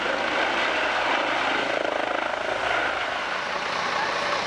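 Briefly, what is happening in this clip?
Low-flying rescue helicopters, loud and close.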